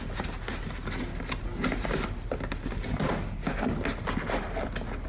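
A plastic infant car seat and a car seat belt being handled, with a few soft knocks and rustles as the shoulder belt is routed behind the seat's back into its belt guides.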